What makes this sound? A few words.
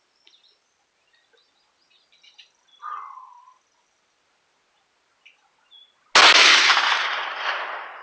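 gunshot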